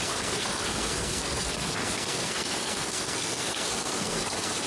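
Hailstorm: hail and rain falling steadily, a dense even hiss of countless small ticks.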